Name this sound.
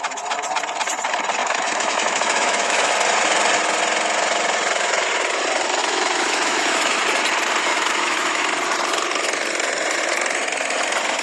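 toy motor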